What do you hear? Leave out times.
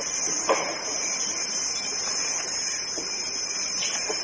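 Rainforest ambience: a steady high-pitched insect drone, with a few short calls or knocks over it.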